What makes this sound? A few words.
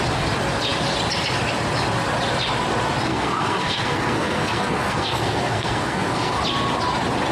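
ambience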